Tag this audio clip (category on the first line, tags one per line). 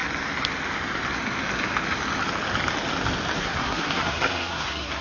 Soundscapes > Urban
car
tampere
vehicle